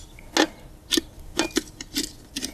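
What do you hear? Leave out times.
Sparse small clicks and taps of a screw being undone on a MidNite Solar MNPV3 combiner box, with quiet gaps between them.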